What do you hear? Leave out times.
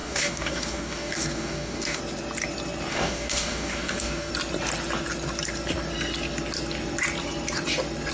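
A puppy's wet mouth sounds: irregular small licking and smacking clicks, over a faint steady hum.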